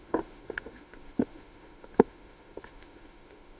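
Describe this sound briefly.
Muffled water sound picked up by a camera held underwater: scattered sharp clicks and knocks.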